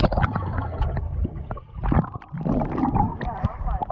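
Pool water sloshing and gurgling around a camera's microphone as it goes under the surface and comes back up, with irregular splashes and sharp water clicks.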